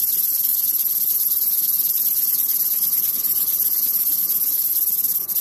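An 800-grit sandpaper disc rubbed by hand in quick short strokes over a plastic headlight lens, giving a steady scratchy hiss with a brief break about five and a half seconds in. It is dry sanding, taking the rough, yellowed surface off the lens.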